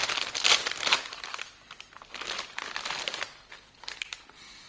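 Plastic chip bag crinkling as it is handled, dense for the first second and a half, then a few lighter rustles that die away.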